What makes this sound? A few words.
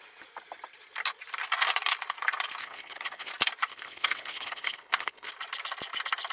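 hand tools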